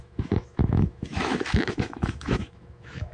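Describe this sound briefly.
Kitchen handling noise.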